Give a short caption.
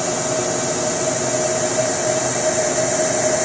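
A loud, steady engine-like mechanical drone.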